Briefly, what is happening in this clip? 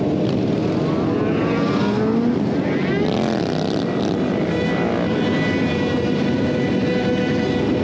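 Motorcycle engines running and revving, more than one at a time, their pitch rising and falling throughout.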